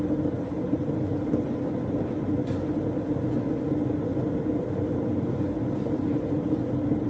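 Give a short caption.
An electric hot-water dispenser running as it fills a mug: a loud, steady machine hum over a rush of water.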